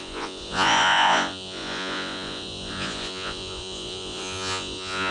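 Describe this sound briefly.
Spinning reel being cranked while a walleye is fought up through the ice hole, with the drag giving line in short buzzing spurts.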